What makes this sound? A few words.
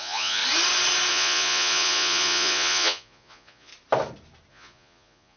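cordless drill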